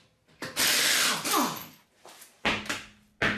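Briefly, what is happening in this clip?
Air impact wrench spinning off wheel lug nuts in two loud bursts, each winding down in pitch as it stops. A few sharp knocks and thumps follow as the wheel comes off and is set down.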